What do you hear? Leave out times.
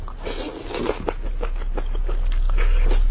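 Close-miked chewing with wet mouth clicks as someone eats cold-pot skewers of meat from chili oil.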